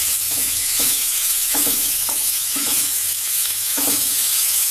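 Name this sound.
frying food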